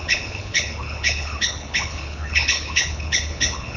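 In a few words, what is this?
animal call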